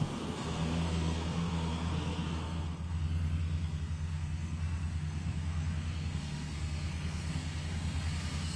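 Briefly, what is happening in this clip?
John Deere 6820 tractor's straight-piped six-cylinder diesel running steadily with a deep drone while it pulls a trailer loaded with sugar beet.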